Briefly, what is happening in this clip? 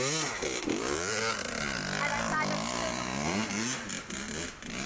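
Kawasaki KX100 single-cylinder two-stroke dirt bike revving hard again and again.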